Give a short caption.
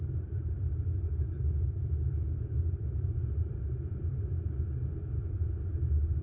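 Steady low rumble of airflow and engines heard inside an Airbus A380 cockpit on approach, with a few faint ticks.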